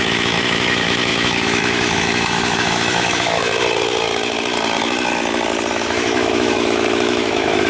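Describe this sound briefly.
Two-stroke petrol chainsaw cutting into the trunk of a small conifer near its base for a felling cut.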